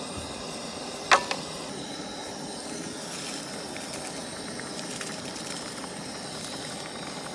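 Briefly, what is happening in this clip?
Gas camp stove burner running steadily under a small pot of boiling water with noodles.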